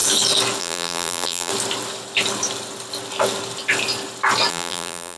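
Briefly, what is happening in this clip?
A wire spider skimmer stirs popcorn and watermelon pieces through hot frying oil in an enameled cast-iron pot.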